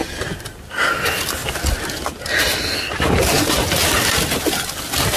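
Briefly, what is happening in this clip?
Eating and table-handling noises.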